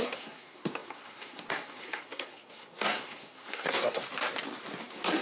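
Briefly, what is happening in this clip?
Cardboard shipping box being opened by hand: irregular scrapes and rips as the packing tape and flaps are worked free.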